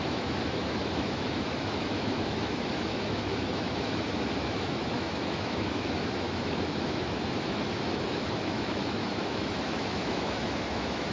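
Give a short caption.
Fast-flowing stream rushing over a rocky bed in a stone-walled channel: a steady, even rush of white water.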